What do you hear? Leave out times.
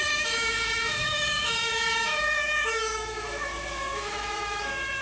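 Fire engine's two-tone siren passing close by, alternating steadily between a high and a low note.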